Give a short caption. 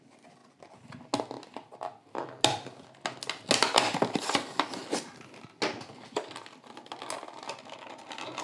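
Clear plastic blister packaging being handled and opened to free a diecast toy car: irregular crinkling, crackling and clicking of the plastic and card.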